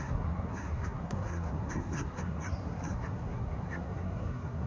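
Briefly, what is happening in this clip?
Mallard ducks calling with short, soft quacks.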